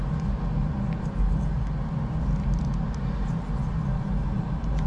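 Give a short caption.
Small plastic clicks and taps of a screwdriver prying at a snowmobile throttle housing and its wiring connector, over a steady low hum.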